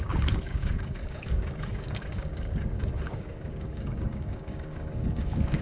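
Fishing boat under way at sea: a steady engine hum beneath a rushing of water, with short splashes now and then.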